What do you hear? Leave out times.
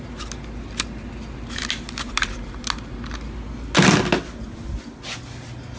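Plastic garage door remote controls being handled: scattered sharp plastic clicks and rubbing.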